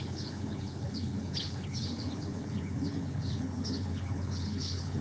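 Small birds chirping, several short high chirps a second, over a steady low hum.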